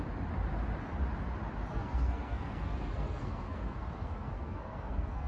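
Outdoor city ambience: a steady background hum with a fluttering low rumble, typical of distant road traffic.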